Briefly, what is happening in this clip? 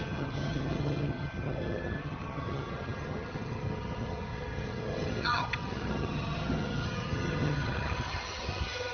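Radio-controlled model helicopter's small glow engine and rotors running in flight, the pitch slowly rising and falling as it manoeuvres. A few brief, sharp, high-pitched sounds stand out above it.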